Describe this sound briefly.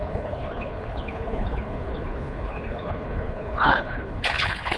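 A common carp (ikan mas) splashing and thrashing in shallow, muddy water as it is handled.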